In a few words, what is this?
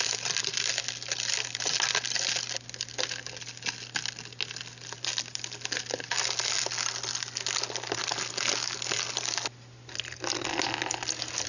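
model car parts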